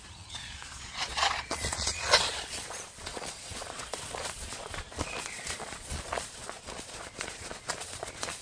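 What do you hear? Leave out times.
Footsteps walking through dry fallen leaves.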